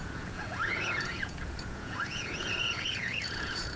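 A bird singing: two phrases of rising and falling whistled notes, the first about a second in and a longer one near the middle, over a steady low rumble of open-air background.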